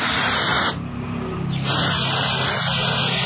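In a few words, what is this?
spray paint can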